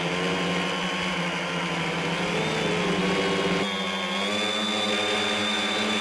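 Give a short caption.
Quadcopter's electric motors and propellers whining steadily in flight, heard from a camera on its frame, the pitch shifting with throttle.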